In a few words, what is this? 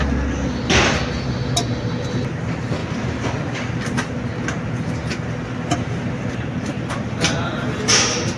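oil pump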